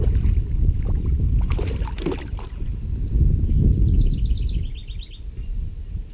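Hooked smallmouth bass splashing and thrashing at the surface beside a kayak, sharpest about one and a half to two and a half seconds in, over a steady low rumble. A short run of rapid high ticks follows about four and a half seconds in.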